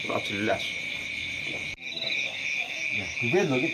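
Night-time chorus of crickets and other insects, a steady high-pitched trilling. About halfway through it changes to a faster pulsing trill.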